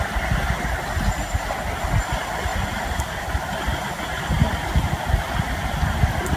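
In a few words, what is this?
wind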